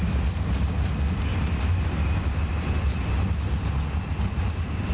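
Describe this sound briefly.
Airbus A380 with Rolls-Royce Trent 900 engines heard from inside the cabin on the takeoff roll: a loud, steady low rumble with a faint whine that rises slowly in pitch throughout.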